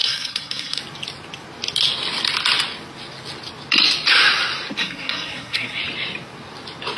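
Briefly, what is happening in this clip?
Cat crunching mouthfuls of dry kibble from a bowl, in several bouts of crunching with short pauses between them.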